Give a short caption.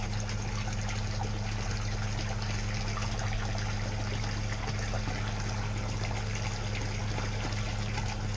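Water from a PVC return pipe pouring and splashing steadily into a pool pond, with a steady low hum underneath.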